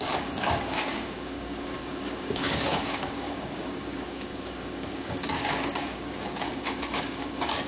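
Metal spoon scraping seeds and stringy pulp out of a halved raw pumpkin, in several quick bursts of strokes: at the start, around two and a half seconds in, and again through the last few seconds. A steady low hum runs underneath.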